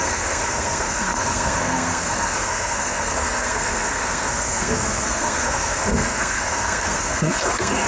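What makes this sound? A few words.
ambience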